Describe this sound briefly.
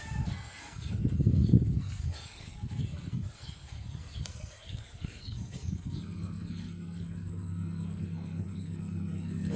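Hand-boring a hole through a bamboo tube.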